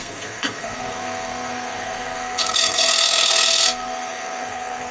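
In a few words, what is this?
wood lathe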